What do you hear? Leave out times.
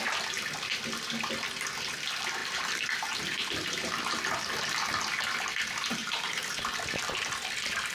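Water running into a bathtub as a steady hiss, with scattered splashes and small clicks as a young raccoon plays in the shallow water.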